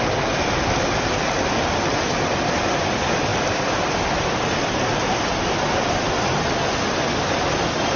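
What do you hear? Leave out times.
Steady rain, an even hiss.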